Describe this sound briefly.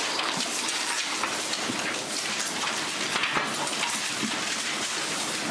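Rustling of many thin Bible pages being turned at once as a congregation looks up a chapter: a dense, steady crackle like rain.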